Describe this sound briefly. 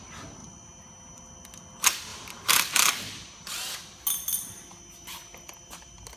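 Hand tools and metal fittings being handled, giving sharp clicks and clatters in several short clusters.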